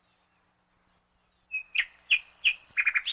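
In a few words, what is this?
bird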